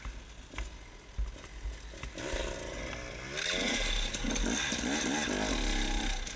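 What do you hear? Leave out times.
Dirt bike engine running and revving up and down, its pitch rising and falling with the throttle.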